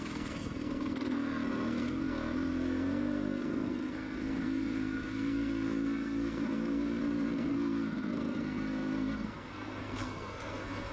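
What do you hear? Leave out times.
Enduro dirt bike engine running as the bike is ridden.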